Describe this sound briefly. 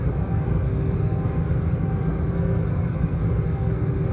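Steady engine and airflow noise inside the cabin of an Airbus A319 descending on arrival, heavy in the low end.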